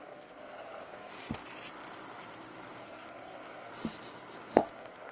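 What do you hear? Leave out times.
Soft knocks from handling a one-ounce silver coin in a cotton-gloved hand.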